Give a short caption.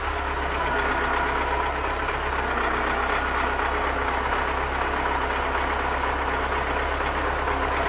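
Tractor engine running steadily, heard from inside the cab while the tractor drives across a field.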